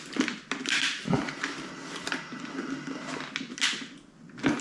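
Light plastic clicks and rustling from a Schuberth C5 modular motorcycle helmet being turned over in the hands. A few sharper clicks come about a second in and near the end.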